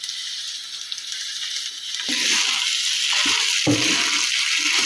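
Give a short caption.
Chicken and noodles sizzling in a frying pan, a steady hiss with two faint knocks.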